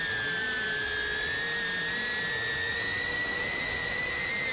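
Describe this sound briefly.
A drone's motors and propellers whine steadily, heard close up through its own camera's microphone.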